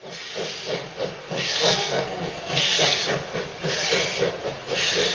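Steam locomotive puffing, with a burst of steam hiss about once a second over a quicker low pulsing. It fades in at the start.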